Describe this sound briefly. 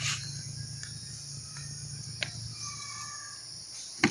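Outdoor garden ambience: a steady high hiss over a low hum.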